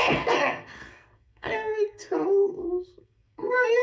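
A young man's voice: a few quick coughs, then drawn-out, strained vocal sounds with a short break in the middle.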